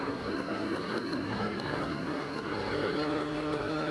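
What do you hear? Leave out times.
BMW motorcycle engine under way with a steady wind rush.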